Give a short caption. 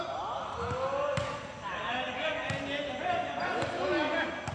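A basketball bouncing on a hard court.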